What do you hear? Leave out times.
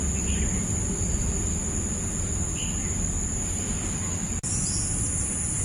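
Steady, high-pitched drone of insects, with scattered short bird chirps.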